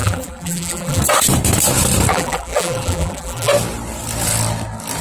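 Two Beyblade Burst spinning tops whirring steadily in a clear plastic bowl, with sharp clacks as they collide, loudest about a second in and again nearly four seconds in.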